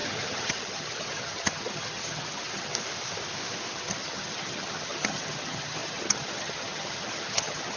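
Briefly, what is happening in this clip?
Water gushing from a pipe and splashing into a plastic tub, a loud steady splashing.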